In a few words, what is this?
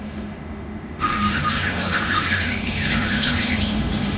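water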